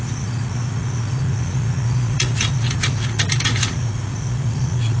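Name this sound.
hum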